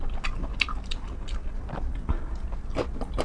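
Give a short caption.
Close-miked eating: steady wet chewing and crunching of napa cabbage kimchi and noodles. A few louder noodle slurps stand out, about five of them spread through the clip.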